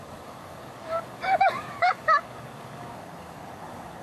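A goose honking: a quick run of about five honks over just over a second, the loudest in the middle.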